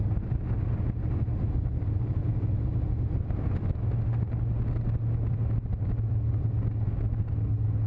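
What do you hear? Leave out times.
Touring motorcycle engine running at a steady pitch while riding.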